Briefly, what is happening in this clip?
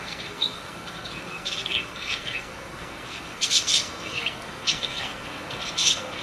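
Several birds chirping and calling in overlapping short calls over steady background noise.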